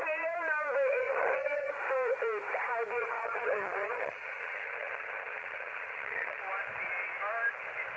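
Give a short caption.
Voices on lower sideband on the 40 m amateur band, heard through an HF transceiver's speaker: garbled and unintelligible, cut off above about 3 kHz, with steady hiss behind them.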